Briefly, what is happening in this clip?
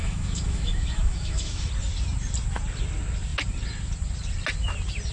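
Outdoor farmyard ambience: scattered faint bird chirps over a steady low rumble.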